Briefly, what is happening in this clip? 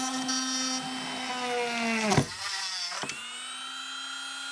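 Cordless Dremel 8220 rotary tool spinning up with a rising whine and drilling into the underside of a toy car, with grinding and scraping as the bit bites.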